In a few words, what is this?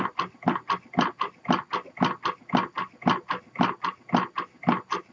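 Stirling engine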